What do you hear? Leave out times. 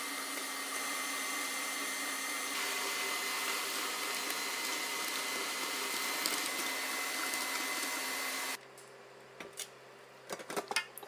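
KitchenAid stand mixer running steadily as it whips meringue.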